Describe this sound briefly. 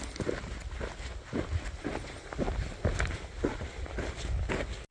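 Footsteps of a hiker walking at a steady pace on a dusty dirt trail, with a low rumble of wind or handling on the microphone early on.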